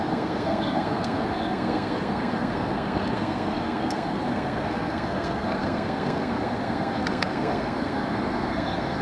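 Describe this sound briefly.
Bulleid Merchant Navy class steam locomotive 35028 Clan Line drifting slowly in with its train: a steady low rumble that grows slightly louder as it approaches, with a few sharp clicks.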